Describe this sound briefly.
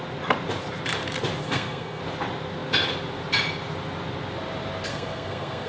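Trays and dishes being set down on a wooden table, half a dozen light knocks and clacks over a steady low hum.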